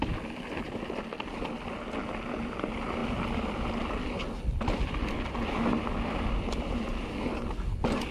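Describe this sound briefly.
Hardtail mountain bike riding fast down a dirt singletrack: tyres rolling over loose ground with the bike rattling and knocking over bumps, under steady wind noise on the helmet-camera microphone.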